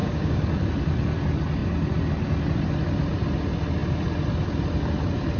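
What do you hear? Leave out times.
Tow truck's self-loader hydraulics running with a steady hum, stopping and restarting with sharp clicks and clunks as the controls are worked. After this comes a louder, even rumbling noise.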